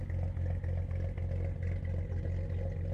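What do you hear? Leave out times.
The 1954 Chevrolet 3100's 235 straight-six idling steadily through its Fenton headers and dual exhaust, a deep, even exhaust note with a fast pulsing.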